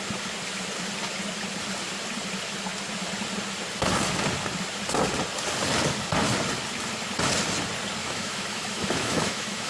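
Machete hacking through wild banana stems and leaves: four sharp chops about a second apart, starting about three and a half seconds in, then two fainter knocks and rustling near the end. Before the chops only a faint steady forest hiss.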